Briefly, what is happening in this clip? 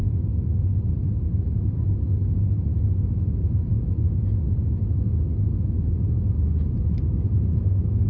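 Steady low rumble of airflow and engines heard inside the cabin of an Airbus A320 on final approach.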